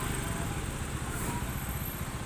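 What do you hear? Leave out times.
Small motorcycle's engine running at low speed while filtering through slow traffic, with steady road and wind noise.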